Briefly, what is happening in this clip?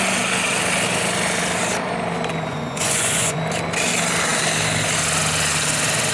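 80-grit sandpaper rasping against a cork ring rod handle as it spins on a rod-building lathe, over the lathe motor's steady hum, taking the cork down to shape.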